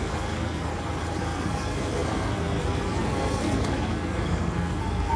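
DAF CF 85.410 concrete mixer truck's diesel engine idling steadily.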